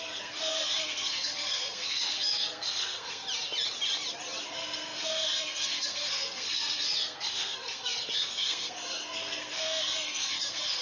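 Dense chorus of small birds chirping, many short quick calls overlapping, with a faint low hum that comes and goes about every four and a half seconds.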